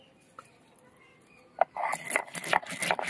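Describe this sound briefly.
Mustard seeds being ground on a flat stone grinding slab (shil) with a stone roller (nora).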